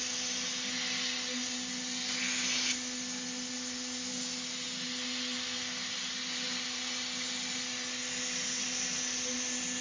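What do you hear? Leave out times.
Metal CNC router's spindle running with a steady whine as its engraving bit cuts a logo into a brass plate, over a constant hiss of cutting.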